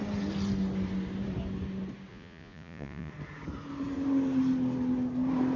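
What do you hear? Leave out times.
Race cars going past one after another.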